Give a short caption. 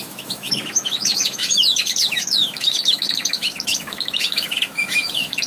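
Aviary finches chirping and twittering in busy spells.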